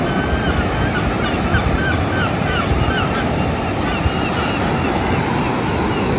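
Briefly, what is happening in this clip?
Ocean surf breaking and washing up the beach in a steady rush.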